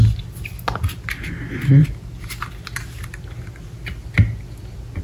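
A handful of faint clicks and taps of plastic Rubik's-cube pieces and a superglue bottle being handled, a second or two apart.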